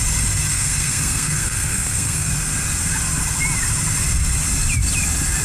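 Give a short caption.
Outdoor pasture ambience: a steady high hiss over a low rumble.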